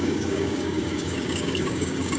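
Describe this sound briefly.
A '95' rice combine harvester's engine running steadily under load as it cuts rain-flattened rice, with faint rattles and ticks over the drone.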